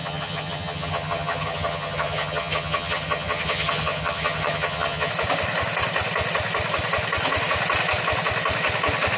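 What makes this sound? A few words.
hand tractor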